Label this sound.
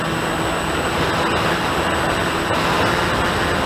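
RC plane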